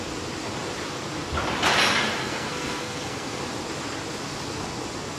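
Sectioned triple-expansion marine steam engine being turned over by its drive: a steady mechanical rush, with one louder swishing swell about one and a half seconds in.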